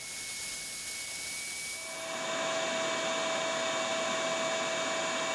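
Bandsaw running steadily while cutting a thin board, a constant whir with a steady tone added about two seconds in.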